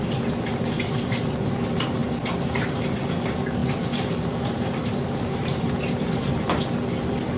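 Steady room noise with a low hum, broken by a few faint, scattered clicks and taps.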